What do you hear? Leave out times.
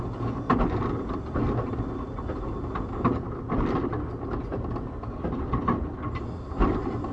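Narrow-gauge steam locomotive Palmerston running, heard from the footplate, with two short whistle blasts.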